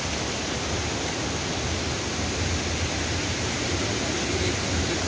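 Steady, even rushing of a waterfall.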